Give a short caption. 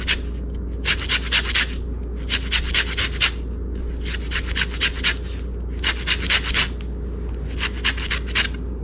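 A lemon being zested on a handheld stainless-steel grater.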